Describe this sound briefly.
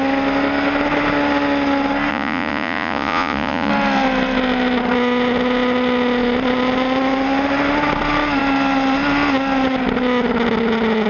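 Yamaha R1 sportbike's inline-four engine running hard at high revs, heard onboard.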